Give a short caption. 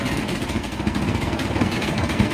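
1954 Ferguson TO-30 tractor's Continental four-cylinder gasoline engine idling steadily just after a start, its carburetor freshly set back to factory mixture-screw settings.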